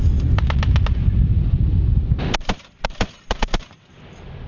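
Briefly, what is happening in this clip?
A 12.7 × 99 mm (.50 calibre) heavy machine gun on a remote weapon station firing five short bursts.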